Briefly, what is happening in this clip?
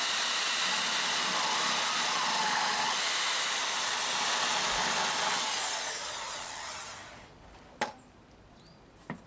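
Corded Bosch electric drill with a 2-inch woodwork cutter on an extension tube boring into a Thermalite aerated-concrete block.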